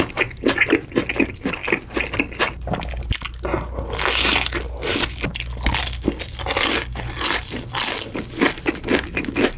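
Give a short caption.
Close-miked crunching and chewing of crispy deep-fried breaded food: dense, sharp crackles in repeated bouts.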